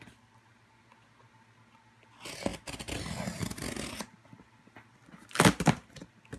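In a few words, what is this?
packing tape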